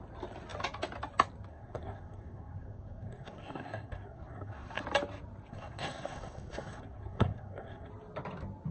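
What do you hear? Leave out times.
Scattered clicks, knocks and plastic rustling as food in plastic bags and a foam takeaway box is handled and put into a microwave.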